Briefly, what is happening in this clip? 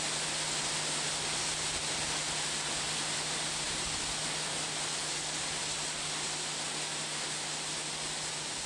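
Heavy farm machinery running steadily in the field: a constant engine hum under a loud rushing noise.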